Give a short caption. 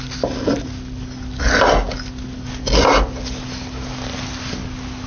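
Chef's knife chopping soft canned peach on a wooden cutting board: irregular single and double knife strikes against the board.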